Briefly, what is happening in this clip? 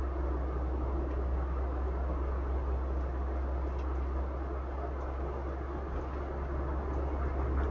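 Car driving, with steady engine and tyre road rumble.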